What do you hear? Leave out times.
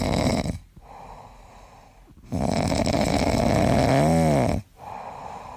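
Domestic cat asleep with its mouth open, snoring loudly.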